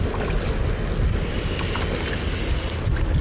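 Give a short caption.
Shimano Ultegra 2500 spinning reel being cranked to bring in a hooked mullet, its gears and rotor whirring with a fine ticking.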